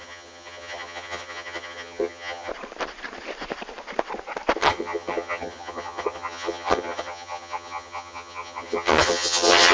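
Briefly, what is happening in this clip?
A dog panting.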